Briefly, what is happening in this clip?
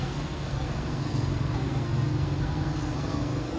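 Steady low rumble of a running motor, with a few short high-pitched chirps over it.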